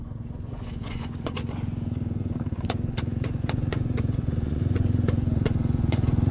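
Husqvarna supermoto motorcycle engine running steadily at idle, with a few light clicks over it; the engine is cut and stops abruptly at the very end.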